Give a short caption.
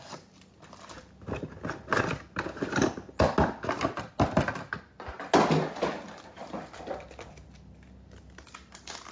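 A cardboard trading-card box being torn open and its foil card packs handled.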